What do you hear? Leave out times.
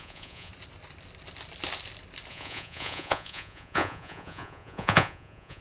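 A foil trading-card pack crinkling and tearing as it is opened by hand.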